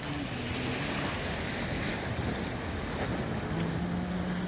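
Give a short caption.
Sea waves breaking over and washing around shoreline rocks.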